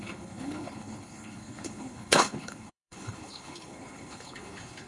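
A single sharp knock about two seconds in, over faint background noise; the sound drops out completely for a moment just after.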